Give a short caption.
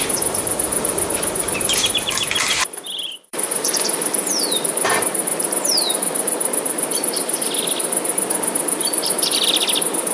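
Insects chirping steadily in a high, fast pulse, cricket-like, with a few short bird chirps.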